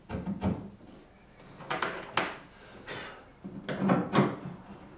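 Wooden canoe seat frame being handled and lined up under the gunwale: a series of irregular knocks and scrapes of wood on wood, with light clinks from the bolts hanging through the gunwale.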